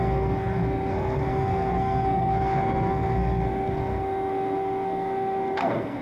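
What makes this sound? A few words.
CNC lathe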